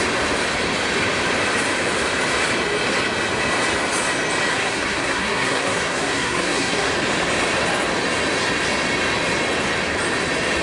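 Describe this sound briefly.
Freight train of covered hoppers and tank cars rolling past close by: a steady rumble of steel wheels on rail with rhythmic clicking over the rail joints and a faint high wheel squeal.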